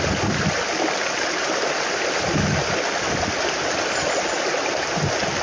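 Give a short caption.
Steady outdoor rushing hiss, with soft low rumbles now and then.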